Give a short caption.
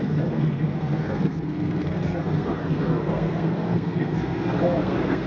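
A field of WISSOTA Street Stock race cars' V8 engines running together around a dirt oval as the pack takes the green and races, the engine notes rising and falling as the cars pass.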